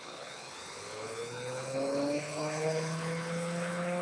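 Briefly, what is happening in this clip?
Coffee-grinder motor spinning up a homemade gyroscope: a whine that rises steadily in pitch and grows louder as the rotor gathers speed.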